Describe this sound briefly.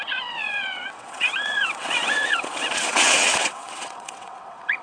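A chorus of animal calls.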